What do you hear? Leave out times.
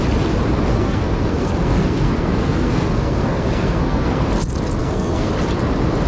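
Steady rushing noise of wind and moving water, with wind buffeting the microphone.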